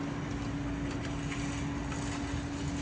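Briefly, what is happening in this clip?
Steady arcade room noise.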